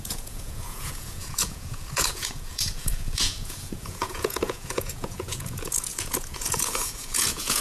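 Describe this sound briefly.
Plastic shrink wrap on a boxed album being slit with a craft knife.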